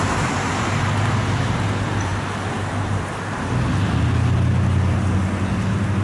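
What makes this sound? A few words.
traffic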